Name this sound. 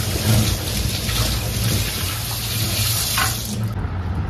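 water tap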